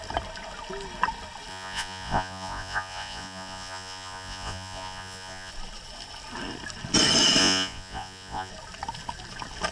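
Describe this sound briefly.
Underwater audio of a scuba diver breathing through a regulator.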